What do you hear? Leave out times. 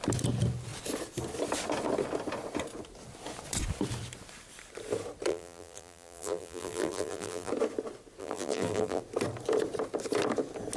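Screws and a sheet-metal pump bracket being handled and driven in with a T27 Torx driver: an irregular run of clicks, scrapes and light metallic jingling, with a few sharper knocks.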